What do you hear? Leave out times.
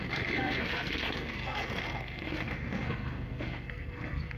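A steady, rough rolling rumble of wheels.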